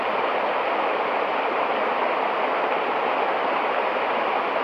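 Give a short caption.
Small waterfall cascading down a rock face: a steady, even rush of falling water.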